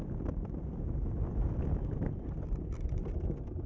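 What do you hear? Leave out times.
Steady wind buffeting the microphone of a moving ice boat, with the hiss and rattle of its runners sliding over the ice.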